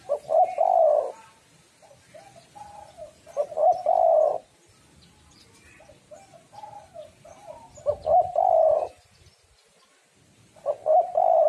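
Spotted dove (tekukur) cooing: four repeated phrases, each a few soft notes leading into a louder rolling coo, about one every three to four seconds. The uploader presents it as a female calling in breeding mood.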